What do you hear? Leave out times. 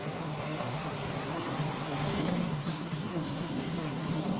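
Cars of a slow motorcade passing close by.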